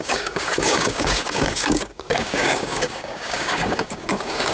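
Cardboard shipping box being handled: its flaps folded shut and the lid closed, with irregular rustles, scrapes and light knocks.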